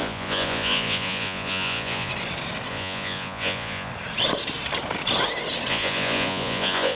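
Radio-controlled monster truck running on concrete, its motor whining up and down in pitch as it speeds up and slows down, with a few sharp knocks as it hits ramps and lands.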